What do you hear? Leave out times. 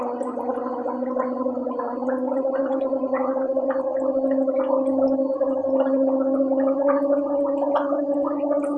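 A woman gargling warm salt water.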